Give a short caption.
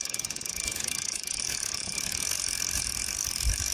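Fishing reel ratchet clicking in a fast, even run of ticks.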